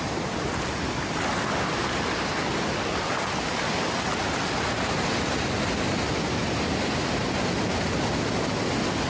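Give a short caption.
Small ocean waves breaking and washing up a sandy beach, a steady rushing surf that swells as each wave comes in.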